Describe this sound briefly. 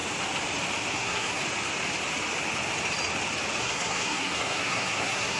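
Combine harvester running steadily while its unloading auger pours a stream of paddy grain into a trolley, the hiss of the falling grain over the machine's drone.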